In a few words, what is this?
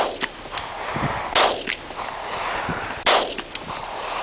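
handgun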